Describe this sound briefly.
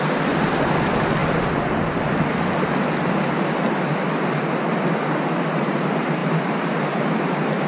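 Creek water rushing over rocks in small cascades below a stone culvert, a steady rush of water.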